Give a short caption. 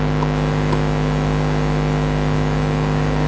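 Steady electrical mains hum in the recording, a constant low buzz with several overtones, with a few faint ticks.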